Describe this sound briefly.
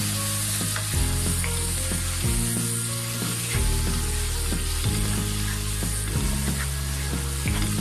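Onions, chopped tomato and turmeric sizzling steadily in hot mustard oil in a wok, with a wooden spatula stirring and clicking against the pan now and then.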